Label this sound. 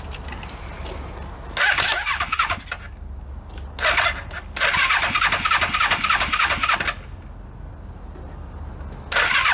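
motorcycle engine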